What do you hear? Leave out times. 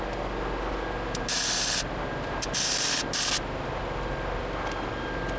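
Wire-feed welder laying short stitch welds on a steel engine mount.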